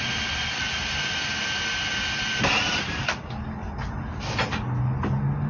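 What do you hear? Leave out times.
A cordless drill boring holes in an aluminum ladder-rack bar.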